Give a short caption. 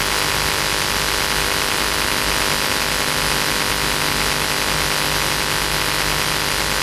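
Steady hiss with a low hum and faint steady tones underneath, with no speech. This is the noise floor of an old video recording's sound track.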